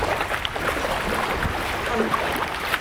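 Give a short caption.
Shallow river current running and burbling steadily.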